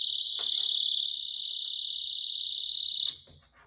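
eAlarm+ personal safety alarm sounding a loud, shrill, rapidly pulsing tone, set off when the door opened and pulled the tripwire pin. It cuts off suddenly about three seconds in.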